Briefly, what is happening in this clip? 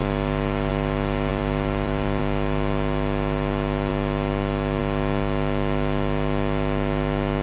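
Steady electrical mains hum: a constant low buzz with many even overtones, unchanging throughout.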